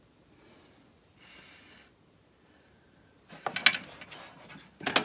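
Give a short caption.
Metal parts clicking and rattling as components are handled and fitted in a snowmobile's engine bay.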